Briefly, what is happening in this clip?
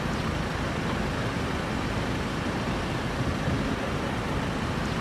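Steady city street traffic noise: an even rumble of vehicle engines and road noise, with no single event standing out.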